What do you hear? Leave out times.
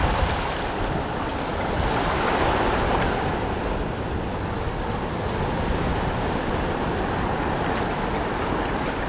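Outdoor waterside noise: wind rushing on the microphone over moving water.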